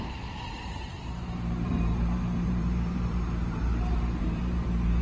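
A Shin-Keisei electric train moves off along the tracks with an even rolling noise. About a second in, this gives way to a steady low hum from a Shin-Keisei 8800 series electric train standing at the platform.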